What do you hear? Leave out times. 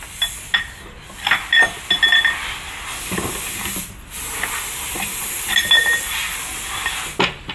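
A gas cutting torch hisses steadily while cutting into a bulldozer track roller.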